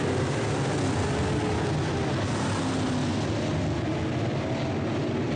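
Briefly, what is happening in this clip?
IMCA Modified race cars' V8 engines running hard around a dirt oval, the pitch rising and falling as the cars go down the straights and through the turns. Voices are mixed in.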